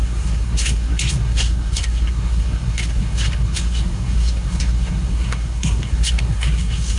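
Tarot cards being handled: a scattered series of light, sharp clicks and snaps at irregular intervals, over a steady low hum.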